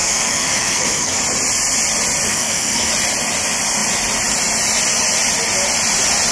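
Oxy-acetylene torch flame hissing steadily against a steel pipe, a continuous even hiss with no breaks.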